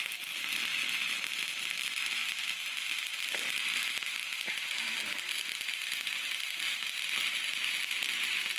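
Stick (arc) welding with a 6013 electrode, laying a build-up bead on a snowmobile ski's steel wear bar: the arc gives a steady, even crackle and hiss.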